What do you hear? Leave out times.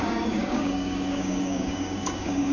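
CoreXY 3D printer printing the first layer, its stepper motors humming as the print head traces a small outline; the hum holds a few steady low tones that shift in pitch as each move changes, with two short clicks.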